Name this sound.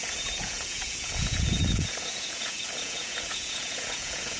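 insects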